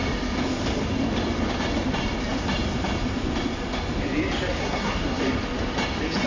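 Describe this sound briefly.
Passenger train running past on the main line, wheels clattering over the rail joints with a steady rumble and hum that holds for the whole stretch.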